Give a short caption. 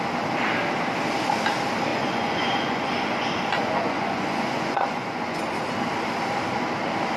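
Rib eye basted with teriyaki sauce sizzling over a charcoal grill.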